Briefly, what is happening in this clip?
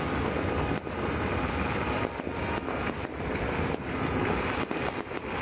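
Many fireworks going off at once: a continuous barrage of overlapping bangs and crackles, with no let-up.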